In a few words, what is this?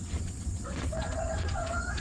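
rooster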